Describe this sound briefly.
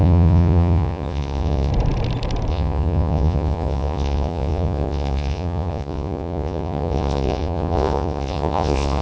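Off-road vehicle's engine running at low trail speed, its pitch rising and dropping several times as the throttle is worked.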